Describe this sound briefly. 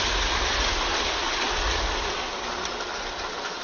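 Lionel O-gauge toy train running on three-rail track: steady whirring of the locomotive's electric motor and the wheels on the rails.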